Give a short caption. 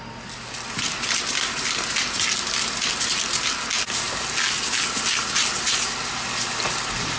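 Raw ground turkey frying in olive oil in a pan on a gas burner.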